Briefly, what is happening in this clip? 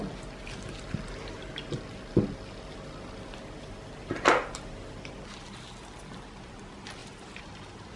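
Soft splashes and drips of water as gloved hands stir thin raw potato slices soaking in a bowl of water and lift them out.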